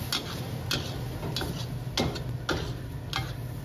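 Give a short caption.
Metal spatula stir-frying glass noodles, pork and vegetables in a steel wok, the food sizzling.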